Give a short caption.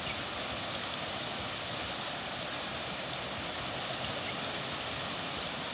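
Shallow, rocky river flowing over stones: a steady, even rush of water.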